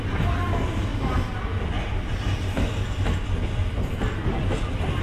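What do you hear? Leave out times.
JR East E217 series electric train rolling slowly past over station trackwork, with a steady rumble and wheels clicking over rail joints and points.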